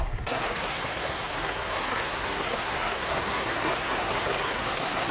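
Spring-fed stream rushing over rocks: a steady hiss of running water that starts abruptly about half a second in.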